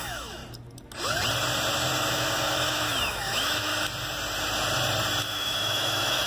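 Electric drill boring out the windshield rivet of a diecast metal toy truck. The motor winds down just after the start, spins back up about a second in, dips briefly and recovers around the middle, and runs steadily until it stops near the end.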